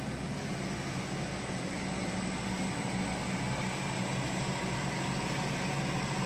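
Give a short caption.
Steel wire rope tubular stranding machine running: a steady, loud mechanical drone.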